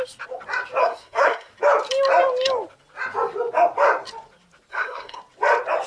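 Dogs vocalizing in a run of short yips and whines, with one longer whine a little over one and a half seconds in, as they crowd for attention.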